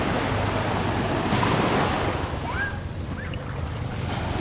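Small sea waves breaking and washing up the sand at the water's edge, a steady rushing surf, with wind buffeting the microphone.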